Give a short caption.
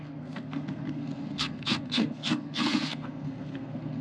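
Cordless driver backing out the screws of a mini split outdoor unit's top cover, with metal scraping.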